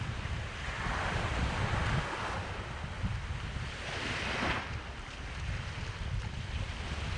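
Surf washing onto a sandy beach, with two waves swelling and breaking in turn, under a steady low rumble of wind buffeting the microphone.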